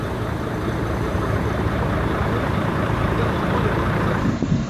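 Steady outdoor background noise, a low rumble with hiss; a little before the end it changes to a rougher, slightly louder rumble.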